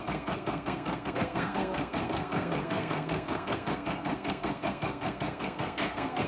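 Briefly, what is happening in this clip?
CNY E960 computerised embroidery machine stitching a test design, the needle going with a rapid, even ticking as the embroidery arm moves the hoop. The test run checks whether the stitching shifts out of place.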